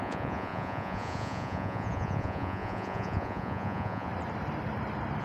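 Steady low rumbling noise with a hiss. About one and a half seconds in come a few faint high chirps.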